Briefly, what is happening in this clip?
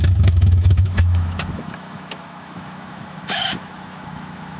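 Starter cranking the freshly installed 13B rotary engine of a 2004 Mazda RX-8.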